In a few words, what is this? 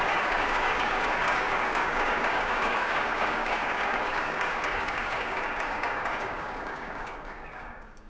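audience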